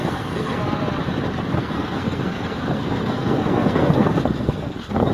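Steady low rumble of a boat's motor running, with wind on the microphone.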